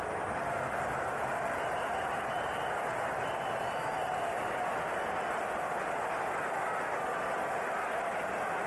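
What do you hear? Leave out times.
Steady noise of a large baseball crowd in the stands, holding at one level throughout.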